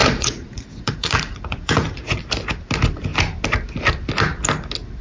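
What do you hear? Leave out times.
Small precision screwdriver backing out the display hinge screws on an Asus ROG Zephyrus G14 laptop's metal chassis: a scatter of light clicks, ticks and taps of metal on metal.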